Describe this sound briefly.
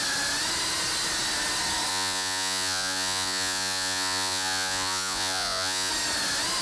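FPV quadcopter's brushless motors whining loudly over a buzzing hiss, the pitch wavering constantly with the throttle.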